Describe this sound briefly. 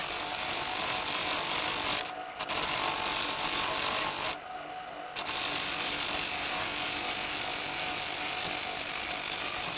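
Electric power tool working fossil stone.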